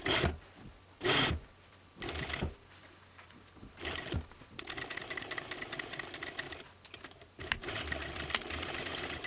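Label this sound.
sewing machine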